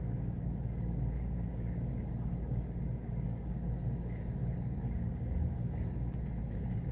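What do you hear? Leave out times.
Steady low mechanical hum and rumble, even and unchanging, with a few fixed low tones.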